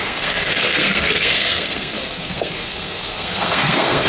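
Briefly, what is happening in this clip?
Small waves of a calm sea washing up onto a pebble beach, with the hiss of water running over the shingle.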